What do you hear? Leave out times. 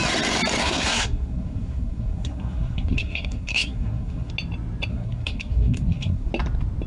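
Cordless drill running in two short bursts, drilling out holes in a steel ATV wheel rim.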